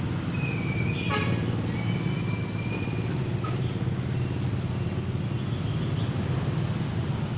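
Steady low hum of road traffic and engines running, with a short high tone and a click about a second in.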